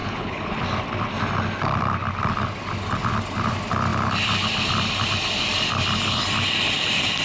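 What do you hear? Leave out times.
Wind rushing over the microphone and the road noise of a bicycle rolling along.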